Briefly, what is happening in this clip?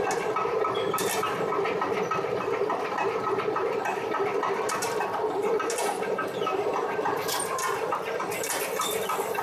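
Fabric inspection machine running, drawing a roll of lining fabric across its table.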